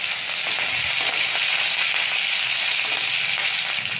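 Chopped green chillies and cumin seeds sizzling in hot oil in an aluminium kadai, a steady frying hiss that swells slightly about half a second in, with occasional small crackles and ticks.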